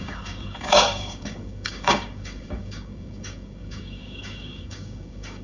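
Two sharp clacks of kitchen utensils or dishes, about a second apart, the first the louder, over faint scattered light ticking.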